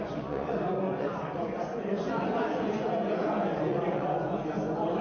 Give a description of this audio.
Český Krumlov, Tschechische Republik, Restaurace U Zelené Ratolesti, Plešivec 245, 38101 Český Krumlov